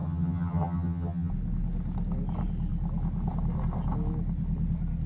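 Heavy truck's diesel engine running steadily, its pitch holding level without revving.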